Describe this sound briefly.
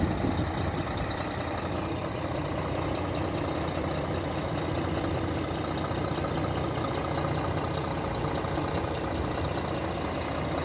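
Scania R420 tractor unit's diesel engine idling steadily.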